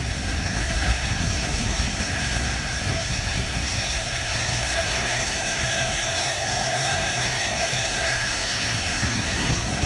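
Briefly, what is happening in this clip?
A drone's motors and propellers whining, recorded on board close to the spinning blades: several high tones that waver up and down as the motors speed up and slow down.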